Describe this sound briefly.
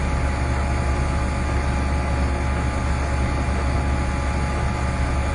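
Steady low hum with an even hiss, unchanging throughout: the background noise of the recording set-up with no other sound events.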